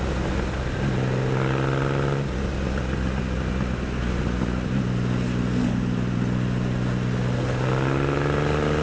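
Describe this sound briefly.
Motorcycle engine heard from on board, repeatedly rising in pitch as it accelerates, dropping back at each gear change, and holding steady at cruise in between.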